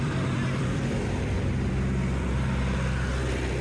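Vintage tractor engine running as the tractor drives past close by, a steady low engine note.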